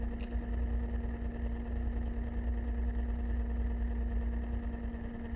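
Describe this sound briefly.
Underwater scooter (diver propulsion vehicle) motor heard underwater.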